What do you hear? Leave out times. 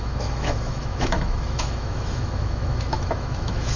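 Light, scattered clicks and taps of metal parts being handled on a freshly fitted engine intake manifold, about eight in all, over a steady low hum.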